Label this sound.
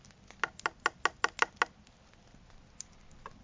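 pouring liquid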